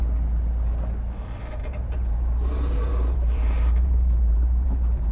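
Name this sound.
traffic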